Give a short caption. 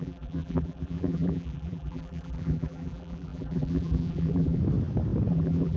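Wind blowing over a phone's microphone, a low gusting noise that swells and dips unevenly.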